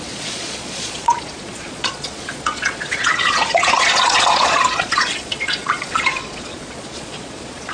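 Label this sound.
dripping liquid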